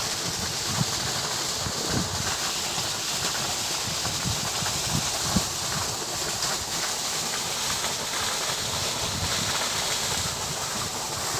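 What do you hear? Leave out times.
Pumped irrigation water gushing from a pipe outlet, splashing onto stones and rushing along a ground channel.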